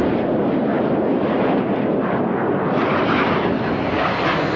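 Jet aircraft in flight, heard from inside the cockpit: a steady rush of engine and airflow noise, its character shifting slightly about three seconds in.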